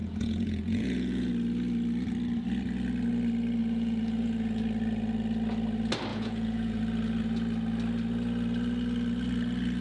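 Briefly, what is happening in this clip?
Porsche 718 GT4's 4.0-litre flat-six running through a Kline Innovation Inconel full exhaust with 200-cell catalytic converters, holding a steady engine speed.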